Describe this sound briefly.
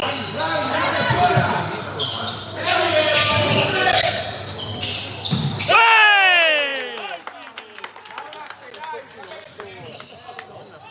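Basketball bouncing on a hardwood gym floor during a youth game, with players and spectators calling out in a large, echoing hall.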